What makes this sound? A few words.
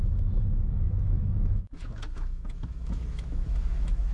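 car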